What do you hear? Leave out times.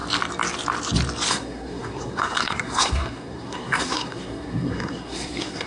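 Crispy battered fried chicken drumsticks being dipped and turned in thick, sticky hot sauce in a glass bowl by gloved hands: wet crackling and squelching in two long bursts, with a few dull knocks.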